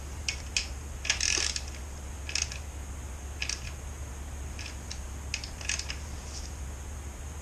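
Irregular metallic clicks and small knocks from a hand tool tightening a motorcycle's sump plug, with a denser cluster about one and a half seconds in.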